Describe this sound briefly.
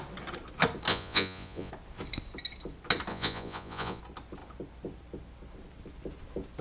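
Hand tools clicking and clinking on the steel spindle of a Taig mill as the R8 spindle's drawbar nut is tightened further to compress the Belleville washers.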